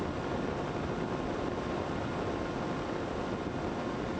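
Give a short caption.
Small brushless electric motor and propeller of an FPV flying wing running steadily, heard from the onboard camera with wind rushing over the microphone.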